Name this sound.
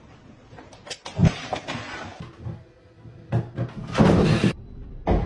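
kitten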